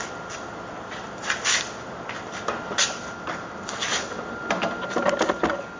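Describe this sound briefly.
Paper rustling and scattered small knocks and clicks as papers and objects are handled at a table.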